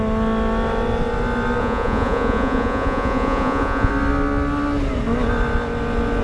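Kawasaki ZX25R's inline-four engine running at high revs on the move, its note climbing slowly for about five seconds, breaking briefly, then holding steady, over a low wind rush.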